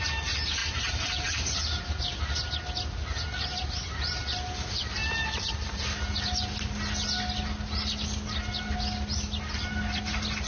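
Birds chirping and calling, many short high chirps with a lower short note repeated about once a second, over a steady low rumble.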